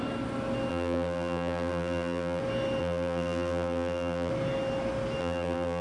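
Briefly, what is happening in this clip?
Heavy-lift crane machinery running with a steady, droning hum while it hoists a load.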